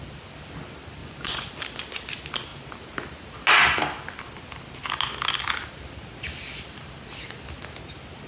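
Small plastic paint and glitter-glue bottles handled over trays of slime: scattered faint clicks and rustles, with a louder short crackle about three and a half seconds in and a few soft scrapes after it.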